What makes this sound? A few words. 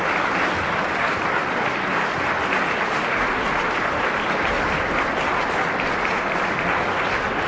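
audience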